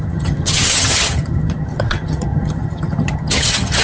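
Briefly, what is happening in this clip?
Seasoning shaker bottle being shaken over a roast.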